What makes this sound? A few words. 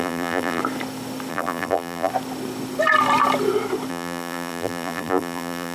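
pouring liquid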